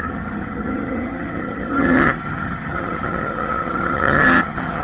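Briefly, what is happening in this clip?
Honda CRF four-stroke dirt bike engine running as it rides along a gravel trail. The throttle is opened hard several times and the pitch climbs steeply.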